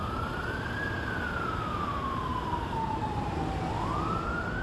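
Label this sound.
siren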